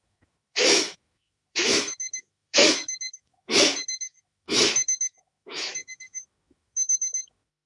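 Forceful rhythmic exhalations through the nose, about one sharp puff a second, in the manner of kapalabhati pranayama, growing weaker near the end. A faint high ringing tone stutters after several of the puffs.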